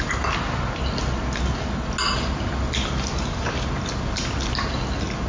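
Close-up eating sounds: wet chewing and a slurp of rice noodles in curry, with small clicks of chopsticks and a spoon against ceramic bowls. A steady low hum runs underneath, and a short 'mm' comes near the end.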